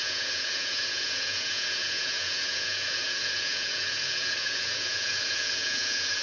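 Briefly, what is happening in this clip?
Steady hiss of cauliflower sizzling in hot oil in a metal kadai.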